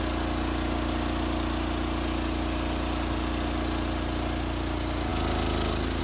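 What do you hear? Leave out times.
Small gas engine of an Eastonmade hydraulic log splitter running steadily.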